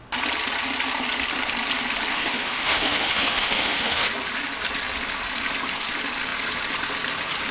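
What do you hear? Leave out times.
Water gushing steadily from a pipe into a large steel dough-mixer bowl and splashing onto the water pooling in it, as the mixer is filled for barbari bread dough.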